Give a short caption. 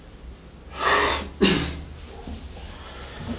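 A man breathing heavily and sighing.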